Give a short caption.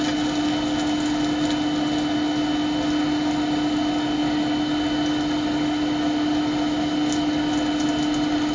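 Dried fish deep-frying in hot oil in a wok.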